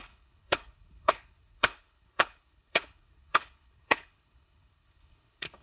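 Wooden mallet striking the back of a frow, driving its blade into the end of a sweet chestnut pole to start a split: eight sharp, evenly spaced knocks, nearly two a second, then two lighter taps near the end.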